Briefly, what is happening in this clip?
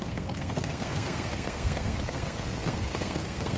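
Rain falling steadily on a tarp shelter: a dense, continuous patter of many drops striking the fabric.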